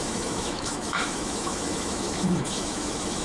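Kitchen tap with a spray aerator running steadily, water hissing into the sink, with one sharp click about a second in.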